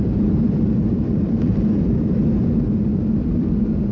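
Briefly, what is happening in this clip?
Cabin noise of a Boeing 737-300 rolling down the runway just after touchdown: a loud, steady low rumble of engines and wheels with a steady hum and a few faint ticks.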